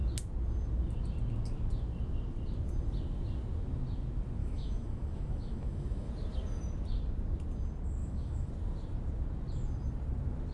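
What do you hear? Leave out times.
A squirrel gnawing a walnut.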